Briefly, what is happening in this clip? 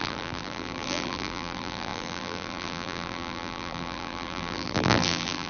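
WM automated side-loader garbage truck running, its diesel engine rising and falling while the hydraulic side arm works.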